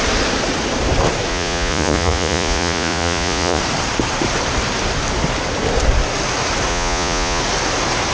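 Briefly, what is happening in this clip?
Steady rushing outdoor noise of wind on the microphone and running water, swelling at times, with a few dull thuds of footsteps on rock.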